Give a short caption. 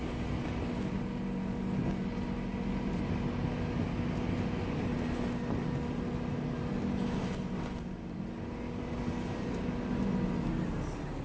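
Scania OmniCity N230UD double-decker bus heard from inside the passenger saloon while moving.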